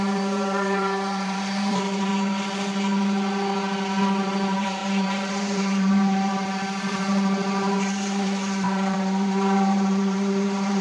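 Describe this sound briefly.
A woodworking power tool's electric motor running at a steady, unchanging pitch, its loudness swinging slightly as it works.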